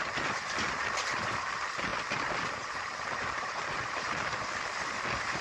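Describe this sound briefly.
Steady rushing noise of a vehicle in motion, loud and unbroken throughout.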